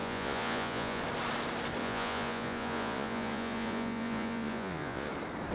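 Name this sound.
model airplane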